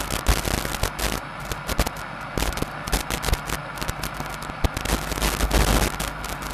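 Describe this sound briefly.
A large fire crackling and popping: dense, irregular sharp cracks with a few louder bangs.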